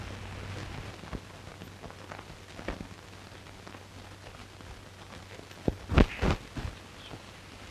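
The last note of film score dies away, leaving the hum, hiss and crackle of an old film soundtrack. About five and a half seconds in comes a quick run of four sharp knocks or clatters.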